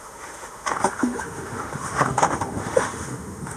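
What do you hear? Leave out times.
Water sloshing and washing against the hull of a sailboat rolling in open-ocean swell, with scattered knocks and clatter.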